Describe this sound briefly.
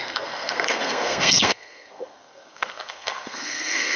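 Small scattered clicks and cracks of crayfish shells being broken and peeled while eating.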